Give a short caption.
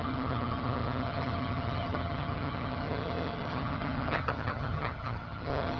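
ACE backhoe loader's diesel engine running steadily under hydraulic load as the backhoe digs.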